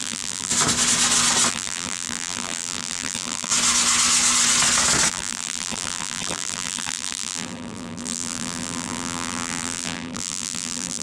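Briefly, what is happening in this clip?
Soft pastel stick scrubbing back and forth on brown paper.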